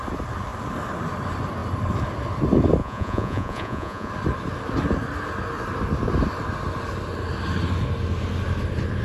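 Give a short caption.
Bobcat skid-steer loader's diesel engine running under load as it pushes snow with a Boss snow pusher blade, with wind buffeting the microphone.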